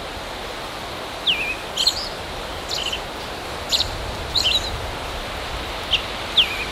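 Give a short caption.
Small birds calling.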